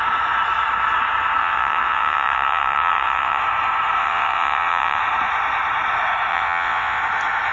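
Small model diesel shunting locomotive's electric motor and gearing running steadily as it creeps slowly along the track, a faint even hiss-like hum.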